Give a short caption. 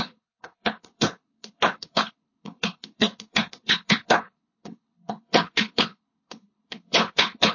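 Small magnetic balls clicking together in quick runs of sharp snaps, pausing briefly between runs.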